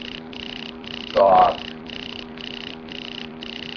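An unexplained noise that pulses evenly about twice a second over a steady electrical hum, a fault in the recording whose cause the uploader doesn't know. A brief vocal sound from the man cuts in about one and a half seconds in.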